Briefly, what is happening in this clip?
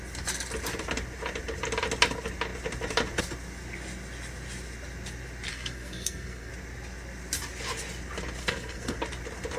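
Soft, irregular taps and clicks of a wide brush dabbing powder against a plastic cake stencil sleeve, over a faint steady hum.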